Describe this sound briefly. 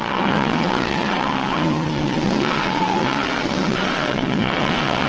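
Car engine revving hard and changing pitch as the car races along, with tyres squealing at times.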